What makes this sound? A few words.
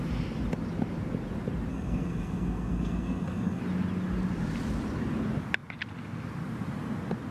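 wind noise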